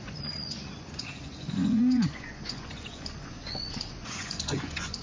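Close-up eating sounds of a man eating biryani by hand: scattered wet chewing and lip-smacking clicks, with a short hummed "mm" about one and a half seconds in. A few faint high chirps sound now and then.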